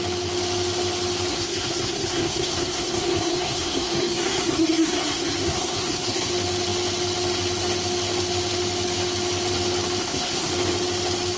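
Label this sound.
lathe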